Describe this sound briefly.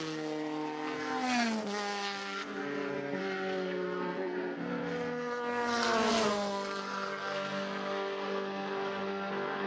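Engines of several 1400 cc Midget race cars running hard on the circuit.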